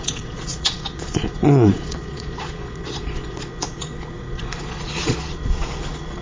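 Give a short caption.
Close-miked eating of Korean black bean spicy noodles: wet slurping, smacking and chewing.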